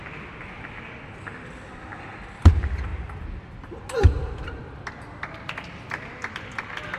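Table tennis play in a sports hall over a murmur of crowd talk: a loud sharp knock about two and a half seconds in and another knock about a second and a half later, then a quick patter of clicks and claps through the last few seconds as applause starts.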